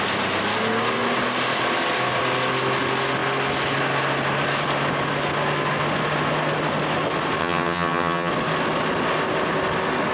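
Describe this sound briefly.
1992 Johnson 60 hp two-stroke outboard, running on swapped-in carburetors, pushing the boat along at speed with wind and water noise.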